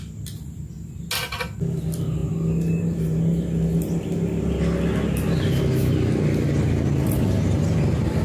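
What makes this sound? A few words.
engine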